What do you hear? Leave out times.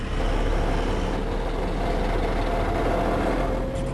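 A taxi's engine running, with road noise, heard from inside the cabin as it drives.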